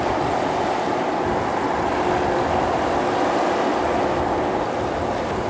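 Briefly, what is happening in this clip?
Jet airliner engines running steadily at low power, a constant hum with a steady tone held under it and no rise or fall in level.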